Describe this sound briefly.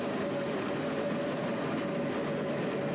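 An engineering train's loaded ballast wagons and flat wagons rolling through an Underground station, their wheels running steadily and loudly on the track.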